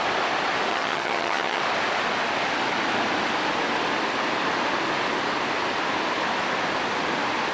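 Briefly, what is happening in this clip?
Loud, steady rushing hiss that holds without change, with no speech.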